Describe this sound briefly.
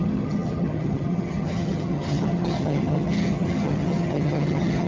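Alstom Comeng electric train pulling away, its wheels clicking over the rail joints and its motors whining as it moves off and draws away.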